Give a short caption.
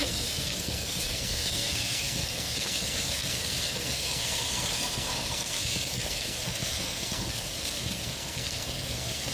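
Sausages sizzling on a grill grate over a wood fire.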